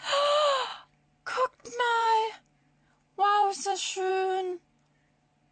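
A woman's drawn-out, wordless exclamations of delight, three 'ooh'-like sounds with pauses between, the first breathy and falling in pitch.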